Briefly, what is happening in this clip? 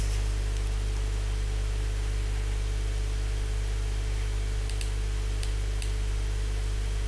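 Steady low electrical hum on the recording.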